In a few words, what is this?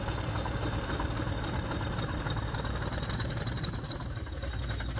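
diesel locomotive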